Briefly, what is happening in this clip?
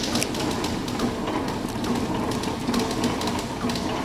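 Horizontal flow-wrap packaging machine running, a fast, continuous clatter of clicks over a steady mechanical hum.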